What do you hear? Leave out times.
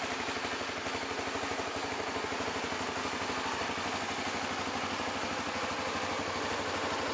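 Honda CBF250's single-cylinder four-stroke engine idling steadily.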